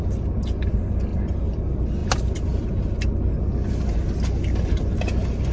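Steady low rumble of a parked car's engine idling, heard from inside the cabin, with a few short sharp clicks and taps over it.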